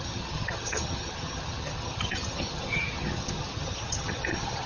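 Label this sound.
clicks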